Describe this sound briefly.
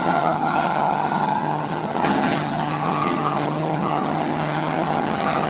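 A pack of historic stock cars (old saloon cars) racing together on an oval, their engines running hard with pitches that keep shifting as cars rev and pass, over tyre skid noise.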